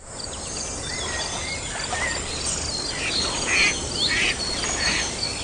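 Outdoor nature ambience: several birds chirping and whistling in short calls over a steady high insect buzz and a low rumble.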